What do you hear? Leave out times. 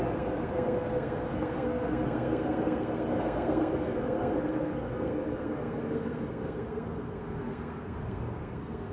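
Singapore MRT train running, heard from inside the carriage.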